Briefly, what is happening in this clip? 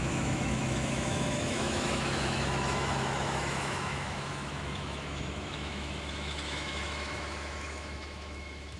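A road vehicle with an engine hum driving past.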